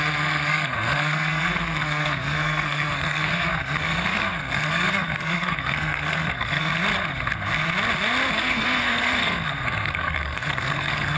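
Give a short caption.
HPI Baja 5B radio-controlled buggy's small two-stroke petrol engine, heard up close from a camera on the car.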